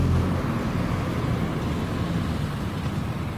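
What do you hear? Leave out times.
Passenger cars driving past one at a time over a road–rail level crossing.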